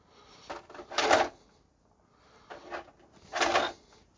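Hands taking the plastic body off an RC monster truck: four short plastic rattles and clicks as the body and its fixings are worked loose, the loudest about a second in.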